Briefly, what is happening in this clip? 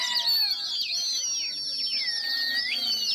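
Several pigeon fanciers whistling at a flock of fancy pigeons flying overhead: shrill, overlapping warbling and trilling whistles, with long falling and rising glides.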